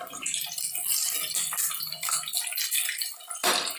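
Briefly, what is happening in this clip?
Small whole potatoes deep-frying in hot oil in an aluminium kadhai, sizzling and crackling as they brown to golden.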